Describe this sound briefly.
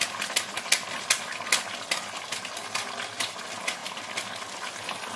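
Chicken curry bubbling in a metal wok on the stove.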